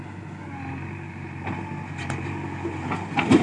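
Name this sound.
tractor engine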